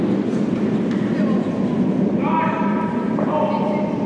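A curling stone rumbling as it runs down the ice, with brooms sweeping. About two-thirds of the way through comes a long, held, flat-pitched shout, a curler's sweeping call.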